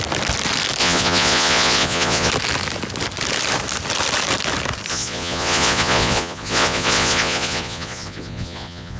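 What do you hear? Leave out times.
Plastic bag of garden soil crinkling and rustling as it is tipped and shaken.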